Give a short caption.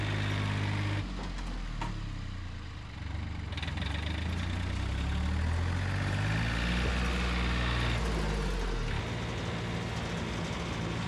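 Three-cylinder Yanmar diesel engine of a C25R crawler dumper running.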